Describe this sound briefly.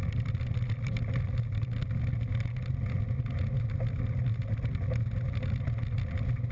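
Steady low rumble of a vehicle on the move, unchanging throughout.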